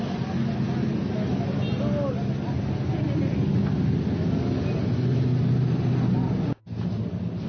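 A motor vehicle engine running steadily at idle, a constant low hum. About six and a half seconds in it cuts out for a moment.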